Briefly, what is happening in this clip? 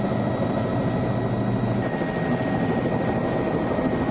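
Helicopter engine and rotor noise heard from inside the cockpit: a steady, dense drone with a thin steady whine.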